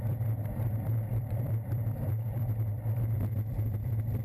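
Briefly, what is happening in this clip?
Steady rumble of wind and road vibration picked up by a handlebar-mounted GoPro on a bicycle riding on wet city streets, with traffic noise mixed in. It is loud and even, with a deep hum that never lets up.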